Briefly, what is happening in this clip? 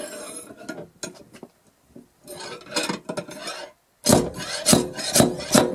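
The slide hammer of a paintless dent repair kit, attached to a tab glued on a car body panel.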